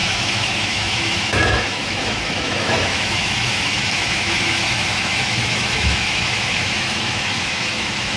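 Frying pan of sauce and butter sizzling steadily on the hob while flour is added. There is one sharp clink about one and a half seconds in, and a fainter knock about a second later.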